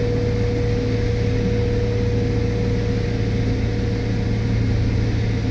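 Multihog CV sweeper running in sweep mode, heard from inside the cab: a steady drone of the engine and suction fan, with a constant tone over a low hum.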